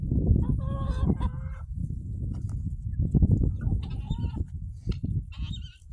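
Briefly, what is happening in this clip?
A backyard flock of chickens clucking and calling, with many short calls overlapping irregularly over a steady low rumble.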